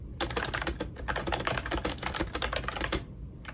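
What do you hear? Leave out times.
Typing on a pink Ajazz wireless keyboard with round, typewriter-style keycaps.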